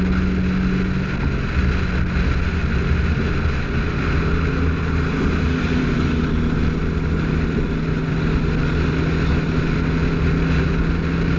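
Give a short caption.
De Tomaso Pantera's 351 Cleveland V8 running steadily at cruising speed, heard from outside the car with wind and road noise.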